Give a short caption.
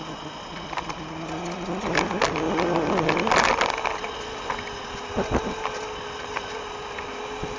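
Electric scooter riding, heard from low on the deck: a motor whine that rises and falls slowly with speed over a steady road and tyre noise.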